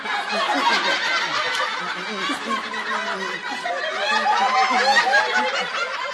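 Studio audience laughing: many voices together, sustained, breaking off just before the end.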